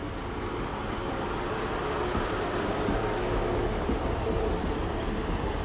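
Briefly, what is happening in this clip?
Class 150 Sprinter diesel multiple unit arriving at a platform, its engine and wheel noise growing steadily louder as it draws alongside.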